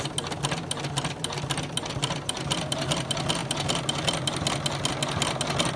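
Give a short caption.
Domestic sewing machine running steadily at moderate speed, sewing a zigzag stitch with an overlock cutter presser foot whose blade trims the fabric edge as it stitches.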